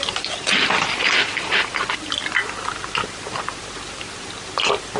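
Close-up eating sounds: a person biting and chewing food, with many small crisp crunches through the first few seconds, then fewer, and one brief louder noise near the end.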